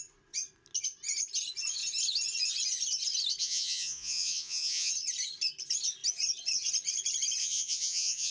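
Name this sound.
lovebird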